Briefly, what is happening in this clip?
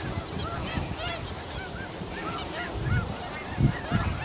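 A large flock of snow geese calling: a dense, continuous chorus of overlapping high-pitched honks.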